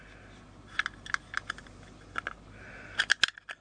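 Clear hard-plastic lens-filter case clicking and tapping as it is handled and turned over in the hands: a string of sharp light clicks about every half second, with faint scraping between and a quick cluster of clicks near the end.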